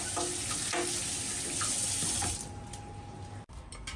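Kitchen tap running into the sink as green vegetables are rinsed under it, with a few knocks against the sink, one louder than the rest about a second in. The water stops about two and a half seconds in.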